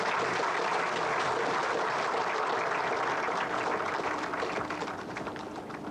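A roomful of people applauding, dense clapping that thins out and dies away over the last few seconds.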